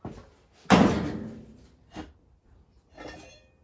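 A single loud heavy clunk about a second in, ringing away over about a second, as metal parts knock together during removal of a classic Mini's engine from its subframe. It is followed by a lighter knock and a brief scrape.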